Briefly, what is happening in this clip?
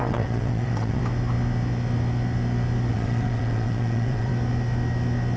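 A steady low hum of room equipment or ventilation.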